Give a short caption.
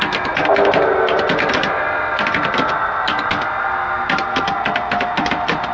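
Typing on a computer keyboard.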